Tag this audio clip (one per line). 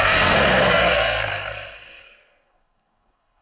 Creature
Growl
Roar
Zombie